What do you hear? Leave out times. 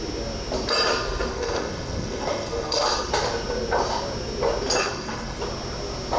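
Iron plates on a pair of plate-loaded 90 lb dumbbells clanking against the handles and collars with each rep of supinating cheat curls.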